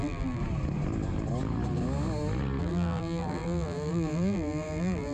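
2023 KTM 250 SX's single-cylinder two-stroke engine revving hard while being ridden, its pitch rising and falling quickly again and again as the throttle is worked.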